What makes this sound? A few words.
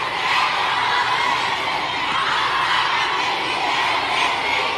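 crowd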